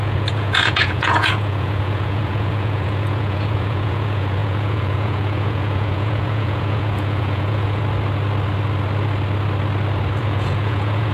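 Steady low hum in the room, with a few sharp clicks about a second in as small metal magnet discs and plastic LED light housings are handled on a tabletop.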